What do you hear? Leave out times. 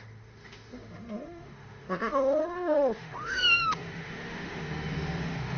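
A cat meowing over and over.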